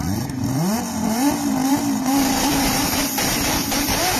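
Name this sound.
car engine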